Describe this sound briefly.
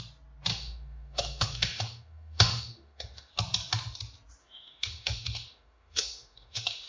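Typing on a computer keyboard.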